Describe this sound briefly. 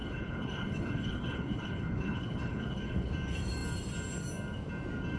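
Freight cars rolling past on the rails, a steady rumble of wheels. Through it the railroad crossing bell rings steadily.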